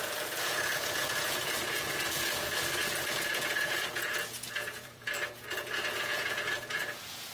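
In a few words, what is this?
cement mixer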